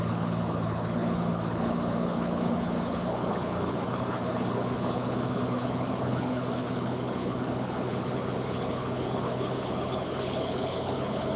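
Mitsubishi Fuso truck's diesel engine running steadily under load as it climbs slowly up a steep grade, with a low, even hum that holds at the same pitch.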